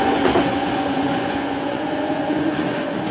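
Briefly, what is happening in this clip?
NJ Transit double-deck Multilevel coaches rolling past at close range, wheels clicking over the rail joints in a steady run of clacks.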